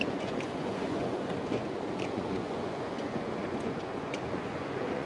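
Wind buffeting the microphone over water lapping against a small boat's hull, with a few faint clicks scattered through.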